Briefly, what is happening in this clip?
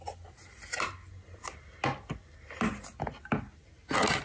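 Plastic makeup containers and a compact being handled on a table.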